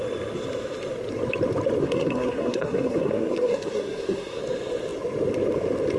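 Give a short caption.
Muffled underwater rushing and gurgling of scuba divers' exhaled regulator bubbles, heard with the camera submerged.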